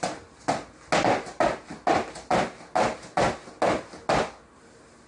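A person doing quick exercises on the spot, making about ten regular short beats, a little over two a second, which stop about four seconds in.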